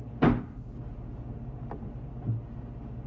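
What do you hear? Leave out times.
Steady electrical hum of a stopped electric train heard inside the driver's cab.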